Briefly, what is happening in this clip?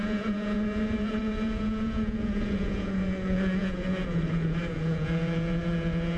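Club100 115cc TKM two-stroke kart engine, heard close up from the kart's own seat, running hard at high revs. Its pitch rises and falls with the throttle, dropping several times as the kart slows and climbing again as it accelerates away.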